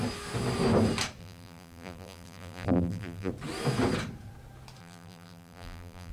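Cordless drill boring drainage holes through the floor of a plastic storage bin: a run of about two seconds that cuts off, then a shorter burst about a second and a half later.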